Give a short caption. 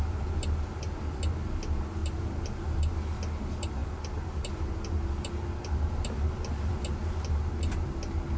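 Cabin noise inside a Jaguar I-Pace electric car on the move.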